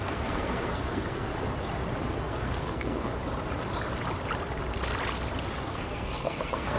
尖鹿里, Shimen District - Water sound
Traffic Sound, Water sound
Zoom H4n